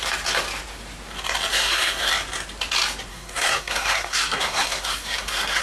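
A sheet of paper being cut by the back edge of a FURA Mini folding knife, with rough scraping and tearing in about three strokes. This edge is not as sharp as the main edge, so the paper drags and tears rather than slicing cleanly.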